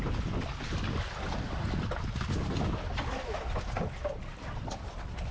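Wind buffeting the microphone over choppy sea water lapping and splashing against an outrigger fishing boat, a steady rough rush with irregular gusts.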